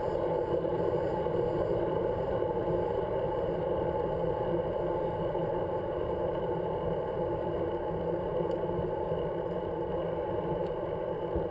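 Steady rush of wind and road noise from a road bike rolling along at speed, picked up by a handlebar-mounted camera, with no break or change.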